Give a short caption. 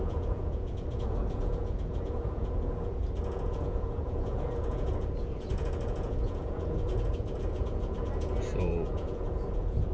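Amtrak passenger train running at speed, heard from inside the coach: a steady rumble of wheels on rail with a constant hum and a few faint ticks.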